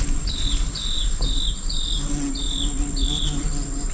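Insects calling in vegetation: a steady high-pitched trill held throughout, with a short falling chirp repeated about twice a second.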